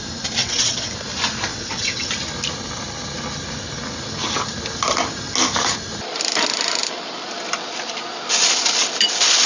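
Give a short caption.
Cooking in a kitchen.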